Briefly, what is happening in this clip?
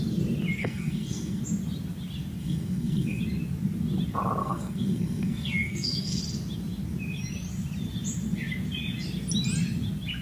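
Small songbirds chirping and calling, many short high notes scattered throughout, over a steady low background rumble.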